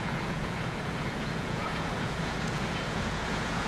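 Harz narrow-gauge steam train running away into the distance: a steady low rumble.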